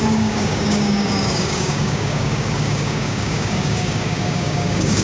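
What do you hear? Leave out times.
Loud Cummins diesel engine of a VMZ-4252 city bus running steadily under way, heard from inside the passenger cabin, over tyre hiss on a wet road.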